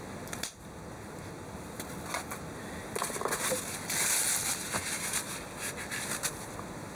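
Scattered small metal clicks and taps as the parts of a Kawasaki Z500B cam chain tensioner are handled, the loudest about a second in, with a brief rustle about halfway.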